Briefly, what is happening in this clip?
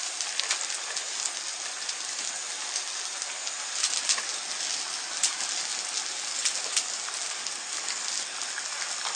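Light rain pattering on the campsite tent and tarp: a steady hiss sprinkled with many small, sharp drop ticks.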